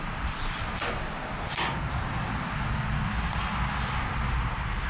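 Plastic body-filler spreader working glazing putty onto a car's metal fender, with three sharp taps in the first two seconds, over a low steady background rumble.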